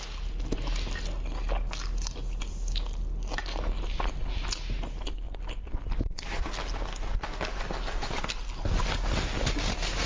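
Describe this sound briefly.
A person biting and chewing crispy battered fried meat on the bone, the coating crunching in many small irregular crackles.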